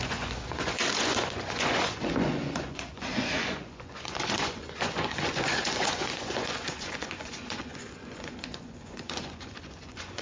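Plastic zip-top freezer bag crinkling and rustling as it is handled and opened, with a measuring cup scooping dry breadcrumbs from inside it. The loudest crinkle comes about a second in, and the rustling grows sparser and quieter after the middle.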